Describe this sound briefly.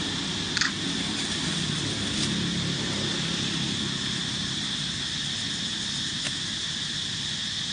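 Steady outdoor ambience: a continuous high-pitched insect drone over a low rumble.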